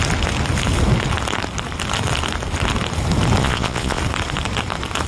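Typhoon rain pouring down and hitting surfaces: a dense, steady patter of many drops.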